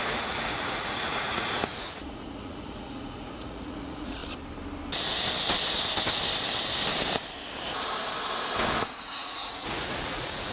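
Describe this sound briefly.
Plasma cutter cutting sheet steel: a loud, steady hiss of the cutting arc and air.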